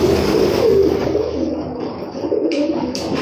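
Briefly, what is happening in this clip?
Several domestic pigeons cooing over one another, continuously.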